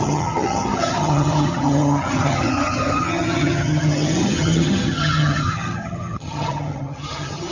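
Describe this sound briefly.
Drift cars sliding on asphalt: engines revving up and down in quick repeated swells as the throttle is worked, over the hiss and squeal of spinning tyres.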